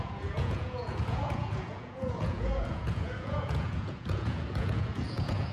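Several basketballs being dribbled at once on an indoor gym court, a quick irregular patter of overlapping bounces.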